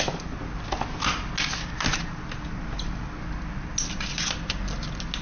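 Plastic wrap on a packaged tuna steak crinkling and ticking as a knife tip slits it open. It is an irregular run of sharp little crackles, thickest in the second half.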